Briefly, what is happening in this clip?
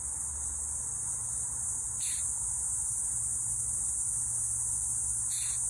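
Rhinoceros beetle hissing, a high-pitched hiss that goes on and swells and fades in level.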